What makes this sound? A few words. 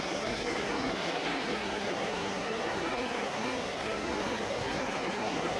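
river water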